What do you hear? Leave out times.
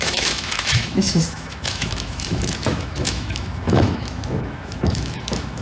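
A rolling pin rolled back and forth over greaseproof paper on a stainless steel worktop, flattening butter. Irregular knocks as the pin is pressed and set down, with paper crinkling.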